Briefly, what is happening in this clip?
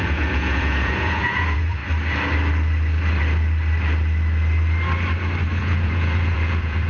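Modified race car's engine at racing speed, heard close up from an onboard camera.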